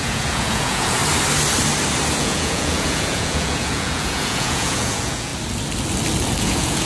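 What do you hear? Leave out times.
Steady wash of rain and wet-road traffic noise.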